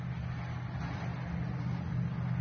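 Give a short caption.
Steady low mechanical hum of a running motor.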